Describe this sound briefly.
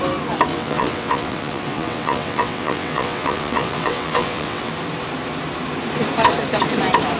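Meat cleaver chopping roasted meat on a thick round wooden chopping block.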